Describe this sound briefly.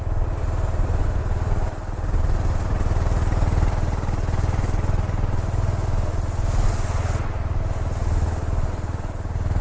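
Yamaha SR400's air-cooled single-cylinder engine running steadily under way, heard from the rider's seat.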